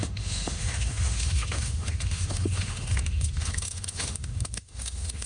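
Dry sticks clicking, knocking and snapping as they are laid by hand over a small fire pit, over a steady low rumble.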